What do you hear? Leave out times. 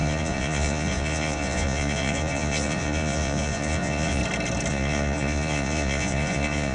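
Steady hum of the pond's water pump, heard underwater through the submerged camera: an unbroken drone made of several fixed tones, with no change in pitch or level.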